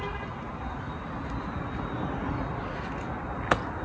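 Steady low roadside rumble of traffic and wind, with a brief faint tone at the start and a single sharp click just before the end.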